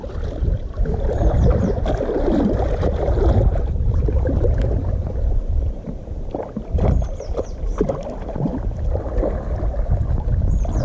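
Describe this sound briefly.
Water sloshing and splashing against the tubes of an inflatable pontoon boat as it moves on a river.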